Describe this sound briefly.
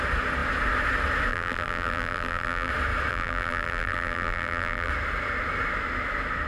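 Derbi Senda Xtreme 50's 50 cc two-stroke engine running at a steady cruising speed, heard muffled under wind and road noise.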